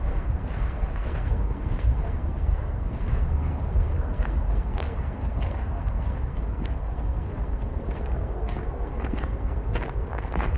Legiendamm, Berlin, Deutschland - engelbeckenwalk
a walk from Dragon Fountain to Indian Fountain in the direction of the Angel Pool and pass under the Waldemar Road